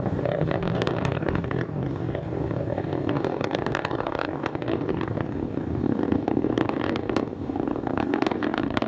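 Distant rumble of an Atlas V rocket's RD-180 first-stage engine climbing away, a steady deep rumble shot through with sharp crackles.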